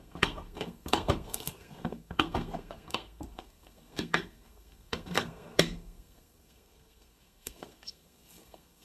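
SWIZA D04 multitool's lever-style can opener cutting around the rim of a steel food tin: a rapid, uneven series of metallic clicks and crunches, stopping about five and a half seconds in. A couple of fainter clicks follow a little later.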